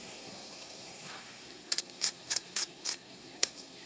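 Hand pepper mill grinding over a bowl of tomato salad: about six short rasping strokes in quick succession.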